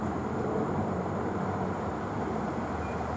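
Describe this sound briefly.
Jet engines of a climbing Airbus A320 (IAE V2500 turbofans), a steady rumble that eases a little as the aircraft climbs away.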